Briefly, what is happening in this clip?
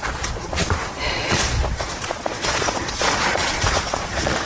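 Hikers' footsteps on a dirt and rock forest trail: irregular scuffing and crunching with scattered sharp clicks.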